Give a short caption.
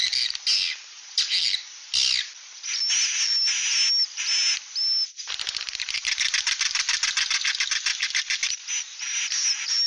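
Swiftlet calls of the kind played as a roosting lure ('suara inap'): dense, rapid clicking chatter with short warbling whistled trills. It comes in loud stretches that break off and resume.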